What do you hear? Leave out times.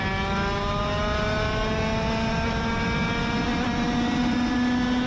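100cc two-stroke kart engine at racing speed, heard from on board.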